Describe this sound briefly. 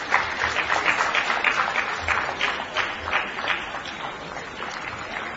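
Audience applauding faintly.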